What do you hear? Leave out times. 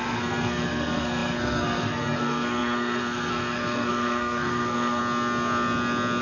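Truss gantry press running along the assembly table to press gusset plates into the truss joints: a steady machine hum with a strong low tone.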